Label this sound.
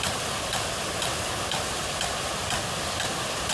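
rain gun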